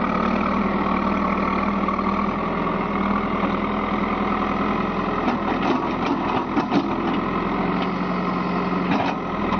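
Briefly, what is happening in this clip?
Caterpillar 424B2 backhoe loader's diesel engine running steadily while the backhoe digs.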